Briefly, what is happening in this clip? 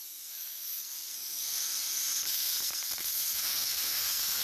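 CUT-50DP air plasma cutter cutting metal: the loud, steady hiss of the plasma arc and its air stream.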